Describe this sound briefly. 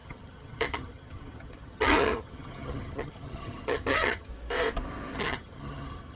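Small plastic kit parts and nylon fasteners being handled and done up by hand: a few brief scattered rustles and scrapes.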